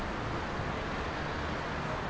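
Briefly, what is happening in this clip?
City street traffic: cars pass one after another in swells of tyre and engine noise.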